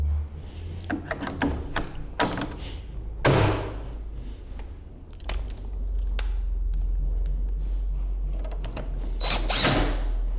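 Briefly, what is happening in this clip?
Irregular knocks and clunks of handling a sliding patio door panel while its roller assemblies are fitted back into the ends of the panel.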